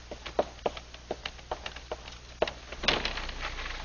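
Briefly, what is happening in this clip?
Chalk writing on a blackboard: a run of short taps and clicks, with a couple of brief scratches, as letters are written.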